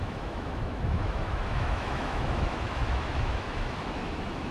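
Small surf breaking and washing up a sandy shore, swelling a little about a second in, with wind buffeting the microphone in a gusty low rumble.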